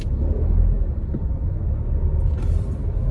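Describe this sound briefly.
Low road and engine rumble heard inside a car's cabin while driving in slow traffic.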